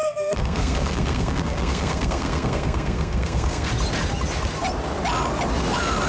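Loud rumbling noise full of dense, rapid crackling, starting abruptly about half a second in.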